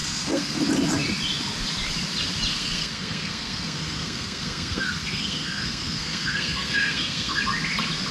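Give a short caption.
Outdoor ambience.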